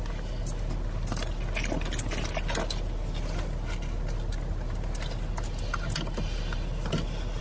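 Steady low rumble inside a car's cabin, with scattered light clicks and taps; the sharpest clicks come about five and a half and six and a half seconds in.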